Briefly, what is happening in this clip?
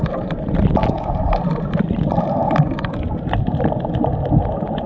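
Muffled underwater water noise picked up by a submerged camera: a steady low swishing and gurgling.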